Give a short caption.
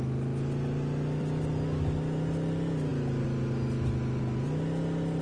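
Bus engine running hard at fairly steady revs.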